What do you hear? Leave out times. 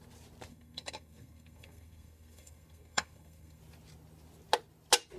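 A chilled steel cylinder sleeve being tapped down into the heated bore of a Toyota 2.2 L diesel block with an orange plastic mallet.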